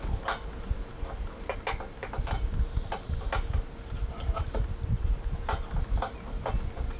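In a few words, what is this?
wrench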